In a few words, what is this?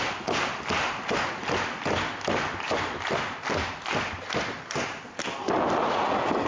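clapping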